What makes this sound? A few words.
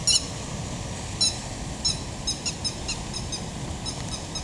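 animal calls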